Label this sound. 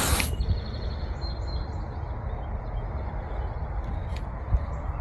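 hose spray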